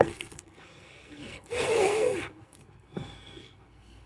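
Mouth noises from a person eating with his hands: a sharp smack just after the start, then a loud, noisy mouth sound with a wavering pitch lasting under a second, and another smaller smack about three seconds in.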